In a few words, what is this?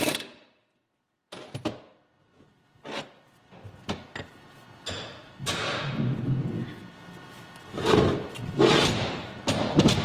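impact wrench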